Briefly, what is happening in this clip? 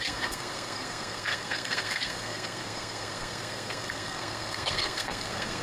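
Scattered sharp clicks and knocks of two aluminium track-saw rails and their metal connector being handled and fitted together, about six louder clacks spread over the span.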